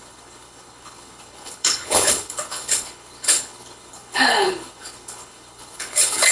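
Kitchen items clinking and clattering in several separate bursts, starting about two seconds in, as a kitchen drawer is opened and rummaged through for a jar lid. A brief falling squeak comes about halfway through.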